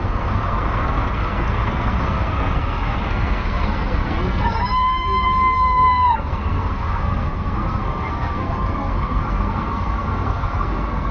Crowds and Traffic - 7th. Avenue, New York, NY, USA
Crowds cheering and traffic on 7th Avenue. Recorded with a Mix Pre 3 and 2 Beyer lavaliers.